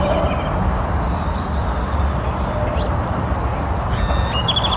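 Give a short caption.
Small birds chirping.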